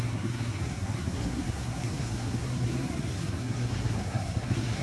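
Quad-bike (ATV) engines running steadily at low speed as the bikes ride along a trail: an even, low drone.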